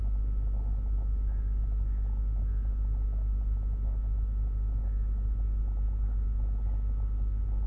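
Steady low hum with a faint steady high tone above it, even in level throughout: background hum on the recording, with no other sound.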